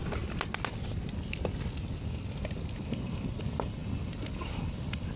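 Wood campfire crackling: a low steady rush of flames with sharp pops, three in quick succession near the start and one loud pop about three and a half seconds in.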